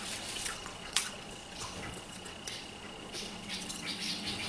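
Close wet clicks and smacks of someone chewing grilled squid and handling it with her fingers, with one sharper click about a second in.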